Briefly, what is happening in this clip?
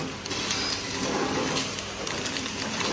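Three-servo horizontal flow-wrap packing machine running: a steady mechanical running noise with faint ticks from its feed and sealing mechanism as it cycles.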